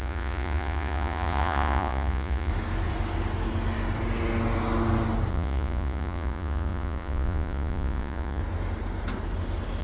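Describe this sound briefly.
Detroit DD13 inline-six diesel idling with a steady low rumble, heard from around and inside the truck's cab.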